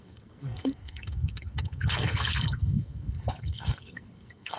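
Water splashing twice at the side of a small outrigger fishing boat as a baited handline is put over the side, with a knock about half a second in and low rumbling under the first splash.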